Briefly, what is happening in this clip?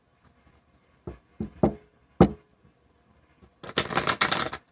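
A deck of tarot cards being shuffled.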